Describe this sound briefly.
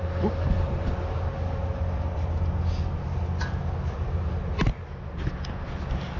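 Tractor engine running steadily at idle under scattered knocks and scrapes as clumps of mud and corn stalks are knocked off the blades of a disc harrow.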